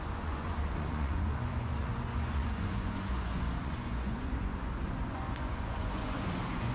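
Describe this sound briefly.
Steady road traffic noise, a continuous low rumble of vehicles.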